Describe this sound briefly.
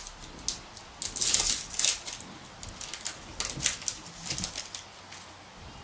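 Trading-card pack wrapper crinkling as it is torn open and the cards are pulled out.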